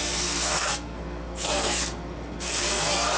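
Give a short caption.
Airbrush spraying acrylic paint, fed by an air compressor at 45 psi: five short hisses of air as the trigger is pressed and released, the first one softer.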